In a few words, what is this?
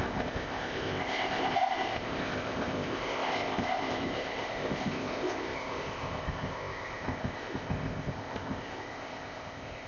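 electric train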